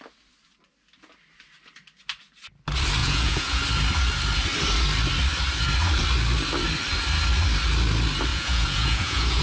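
Cordless drill with a paddle mixer running steadily in a bowl of damp groundbait, churning in freshly added molasses. It starts about three seconds in and stops suddenly about a second before the end, after a few light handling knocks.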